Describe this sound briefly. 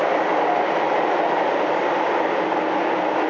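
Nagoya Municipal Subway 7000-series train running through its tunnel, heard from inside the passenger car as a steady rumble of wheels on rail.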